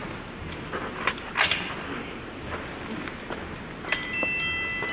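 A single rifle shot about one and a half seconds in: an SKS firing Chinese steel-jacketed 7.62x39 FMJ surplus at a cast iron engine block. Faint chime-like tones begin near the end.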